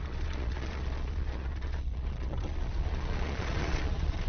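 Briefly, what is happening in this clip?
Steady hiss of heavy rain.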